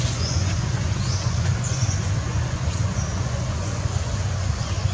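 Steady low outdoor rumble with a few faint, short, high chirps scattered through it.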